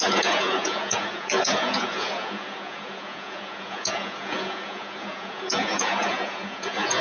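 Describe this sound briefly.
Computer keyboard typing: irregular keystrokes in small clusters with pauses between them, as a line of code is entered.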